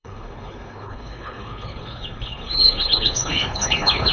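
Birds chirping over a steady low background hum. The sound comes in suddenly just after the start, and from about three seconds in a louder run of quick, high chirps begins.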